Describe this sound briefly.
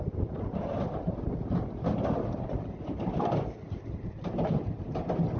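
Heifers scrambling out of a slatted livestock trailer, their hooves clattering and banging on the trailer's metal floor and ramp.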